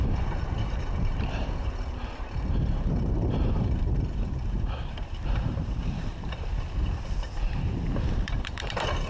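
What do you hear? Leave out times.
Wind rumbling on an action camera's microphone and the tyre and road noise of a bicycle riding along tarmac. The noise is steady.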